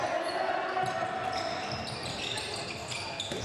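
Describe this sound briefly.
Handball bouncing and smacking on the wooden court of an echoing sports hall, with voices talking and calling throughout.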